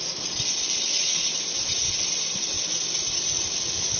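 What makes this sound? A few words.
pouring rice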